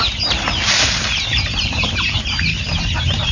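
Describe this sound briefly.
Flock of chickens with young chicks: a constant stream of high-pitched peeping over clucking, with a few sudden louder sounds.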